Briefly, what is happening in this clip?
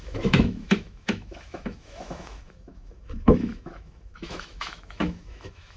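Cats eating dry food from a metal bowl and moving about on wooden boards: scattered, irregular clicks, knocks and light scraping.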